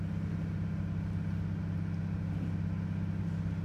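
A steady low hum with no other sound over it.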